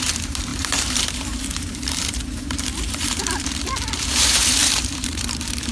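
Leaves rustling and crinkling as a hand picks young shoots off a leafy shrub, with a couple of sharp snaps about half a second in and a louder rustle a little past the middle.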